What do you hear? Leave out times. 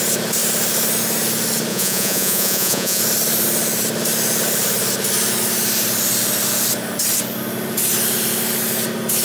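Compressed-air paint spray gun spraying flat black single-stage acrylic urethane paint: a steady hiss that cuts off and restarts many times as the trigger is released between passes. A steady low hum runs underneath.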